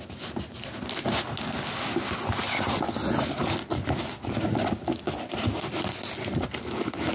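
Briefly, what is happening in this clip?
Packing tape being peeled and torn off a cardboard box, with the cardboard flaps scraping and rustling under the hand.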